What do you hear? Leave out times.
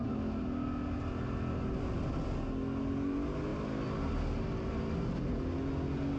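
Engine of a 1965 Alan Mann Ford Mustang race car, a V8, heard from inside the cockpit at racing speed. Its pitch rises under acceleration and drops sharply a few times at lifts and gearchanges before climbing again.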